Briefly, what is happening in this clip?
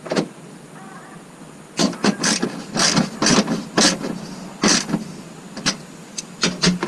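A plastic air box and fender liner being pushed, knocked and shifted into place by hand.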